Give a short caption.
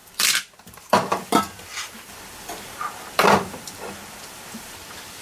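A plastic food container being handled while a utensil scoops noodles out of a metal wok into it: a handful of separate sharp clicks and knocks.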